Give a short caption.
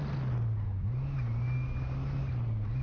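Lada 2105's four-cylinder engine driven hard. It revs up and down over and over, the pitch climbing under acceleration and dropping suddenly several times as the revs fall.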